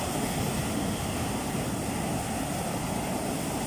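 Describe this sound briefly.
Small ocean waves breaking and washing in over rocks and sand in a continuous surf wash, swelling and easing as each wave runs in.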